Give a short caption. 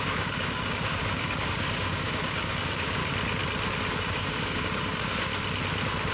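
Small diesel tractor engines running steadily while plowing, chiefly the T-25's two-cylinder air-cooled diesel.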